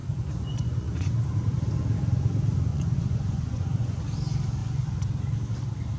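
A steady low rumble throughout, with a few faint clicks and a brief high chirp about half a second in.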